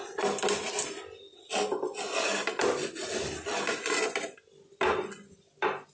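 A steel plate scraping and rubbing against a non-stick frying pan as a flipped omelet is slid off the plate back into the pan, in several stretches of rough scraping, then two short scrapes of the pan on the stove near the end.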